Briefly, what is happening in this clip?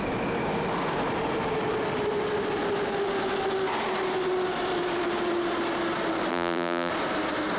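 Moscow metro train pulling into an underground station, with a loud steady rumble of wheels on rail. The traction motors whine and the whine falls steadily in pitch as the train slows to a stop.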